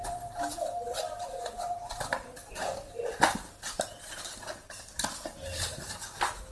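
Sheet of paper being folded and pinched into a pillow-shaped gift box by hand, crinkling with irregular clicks and taps, the sharpest about halfway through.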